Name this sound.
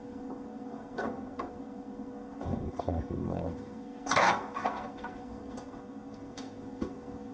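MIG welder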